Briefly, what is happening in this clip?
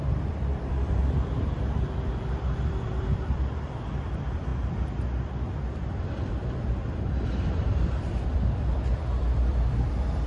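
Steady low rumble of background noise, strongest in the deepest range and uneven in level.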